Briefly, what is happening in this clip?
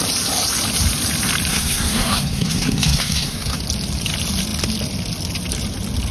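Water from a garden hose running and trickling over a freshly scaled red drum and a metal table, spilling off the table's edge, as the fish is rinsed of loose scales.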